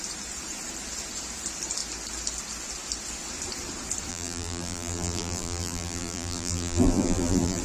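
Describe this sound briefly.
Heavy rain falling steadily, with many small drops splashing on pooled water, leaves and wet paving.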